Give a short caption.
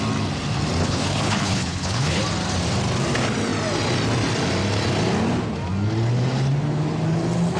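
Demolition derby cars, mini trucks, SUVs and minivans, driving and colliding in a dirt arena, their engines revving hard again and again with the pitch repeatedly rising and falling.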